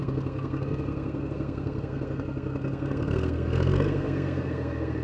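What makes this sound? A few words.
engine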